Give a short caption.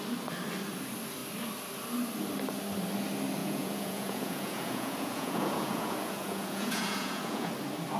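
Steady mechanical hum of workshop background noise, with a few faint clicks and knocks.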